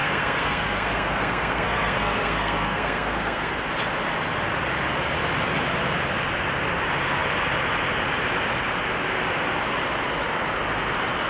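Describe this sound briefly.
Boeing 787-8's twin turbofan engines at take-off thrust.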